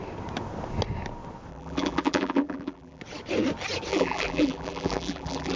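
Farrier's hoof rasp filing the hoof wall of a freshly shod hoof, with a run of quick scraping strokes in the second half, as the wall over the shoe is rounded off to finish the shoeing.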